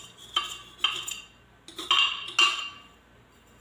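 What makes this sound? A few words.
spoon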